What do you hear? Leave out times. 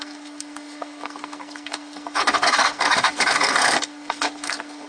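Wooden parts and bar clamps being handled on a workbench: scattered clicks, knocks and rubbing of wood.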